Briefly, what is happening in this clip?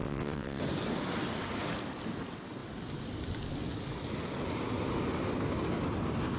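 Sea surf breaking and washing over shoreline rocks, with wind buffeting the microphone.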